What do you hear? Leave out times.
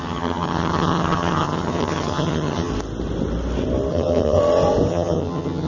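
Wind rushing over the microphone of a camera riding along on a bicycle, with road noise and passing motor traffic mixed in.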